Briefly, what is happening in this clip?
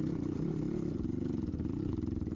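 Kawasaki KLX dirt bike's single-cylinder four-stroke engine running under constantly changing throttle, its pitch rising and falling as the rider works along a rough trail.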